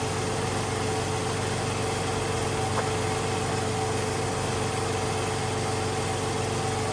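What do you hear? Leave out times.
Small engine-driven machine of a pressure-washing rig running steadily at constant speed, a level drone with a steady hum, while chemical pre-treatment is sprayed through a fan-tip chemical gun.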